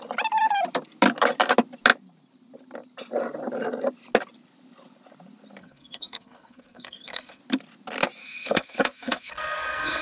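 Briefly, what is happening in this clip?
Wooden box parts being handled and fitted: repeated knocks and taps of boards and OSB panels.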